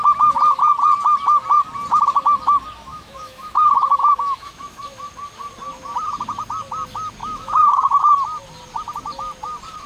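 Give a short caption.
Zebra dove (perkutut) singing loudly: bouts of rapid staccato cooing notes, phrase after phrase with short pauses between them.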